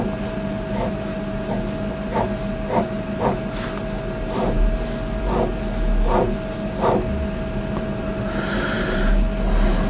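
Pen drawing lines on paper: a series of short scratchy strokes as a table grid is ruled, over a steady faint hum.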